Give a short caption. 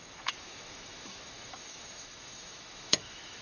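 Handling noise from a die-cast toy airliner being turned in the fingers: a few sharp clicks over a steady hiss.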